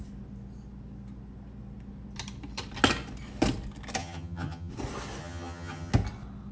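Glass storage jars and their lids clinking and knocking on a kitchen countertop as a jar is closed and set back, a string of sharp clicks over a few seconds with a short scraping hiss among them. A low steady hum sits underneath.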